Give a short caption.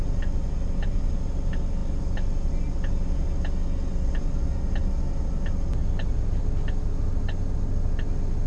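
A car's flasher relay ticking steadily and evenly inside the cabin of a stopped vehicle, over the steady low rumble of its engine.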